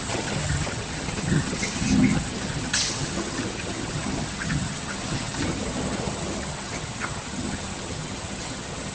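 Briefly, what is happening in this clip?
Steady, high-pitched chirring of crickets, with soft, short low sounds from wild boar foraging in the undergrowth and a few sharp snaps.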